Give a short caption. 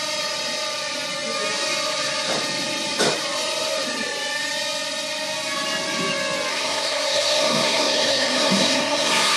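Hubsan X4 micro quadcopter's four tiny brushed motors and propellers whining in flight close by, the pitch wavering up and down as the throttle changes.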